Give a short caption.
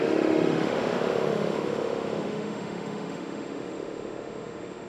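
A motor vehicle passing by.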